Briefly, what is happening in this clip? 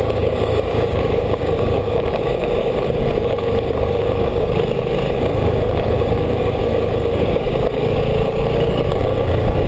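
Old motorcycle's engine running as it is ridden along, with a steady rushing noise over it; the low engine note shifts a few times.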